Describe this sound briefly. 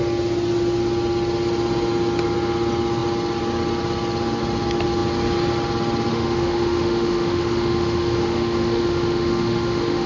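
Hydraulic power unit of a scrap car baler running: the electric motor and hydraulic pump give a steady, unchanging hum made of several constant tones.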